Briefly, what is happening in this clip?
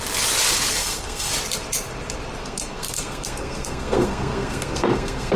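Light clinks and taps of small metal phone parts and tools being handled on a workbench, in a scattered run of sharp clicks after a brief brushing noise early on.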